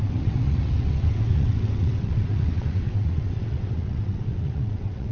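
Engines of a fire engine and police motorcycles driving past close by: a steady low engine noise, loudest about one and a half seconds in.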